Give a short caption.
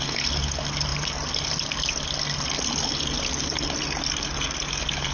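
A steady trickle of liquid splashing.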